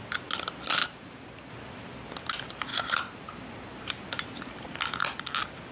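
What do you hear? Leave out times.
Handling noise from a Hamleys Squiddy plastic bath toy as it is opened by hand: plastic rubbing and scraping, with many sharp clicks as the body sections are twisted and pulled apart to reach the batteries.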